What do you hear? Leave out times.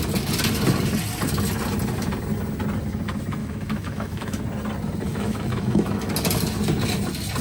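Tomra reverse vending machine taking in plastic deposit bottles one at a time.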